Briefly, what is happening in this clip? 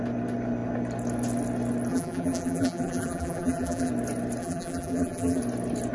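Brastemp Eggo mini washing machine running with a steady electric motor hum between rinses.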